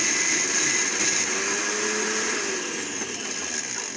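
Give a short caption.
Electric mixer-grinder motor running, grinding onion, green chillies, tomato, garlic and ginger into a wet chutney paste in a small glass jar.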